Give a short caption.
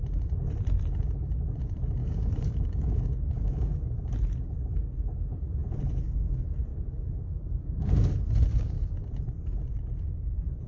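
Steady low rumble of a vehicle driving on a gravel road, tyres and engine blending into one even noise.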